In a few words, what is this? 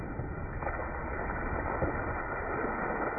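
water splash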